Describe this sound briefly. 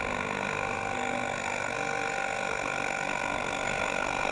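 A radio-controlled model boat's electric drive motor runs steadily with a high whine, heard from on board. Its pitch steps up and down a few times with the throttle.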